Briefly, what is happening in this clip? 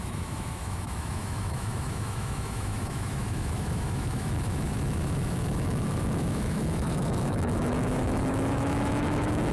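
Kawasaki Ninja ZX-6R inline-four engine running hard at track speed under heavy wind roar on the camera's microphone.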